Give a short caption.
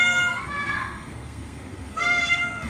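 Domestic cats meowing in long, drawn-out calls during a mating approach by a tom toward a female. There are four calls.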